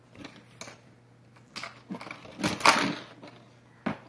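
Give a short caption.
Metal hand tools, screwdrivers and pliers, clinking and knocking against each other and a plastic storage bin as a toddler rummages through it, in short irregular clatters.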